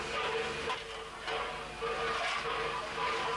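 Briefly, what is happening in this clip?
Inside a steam locomotive's cab: steady steam hiss and running noise, with irregular sharp scrapes and clanks as coal is shovelled into the firebox.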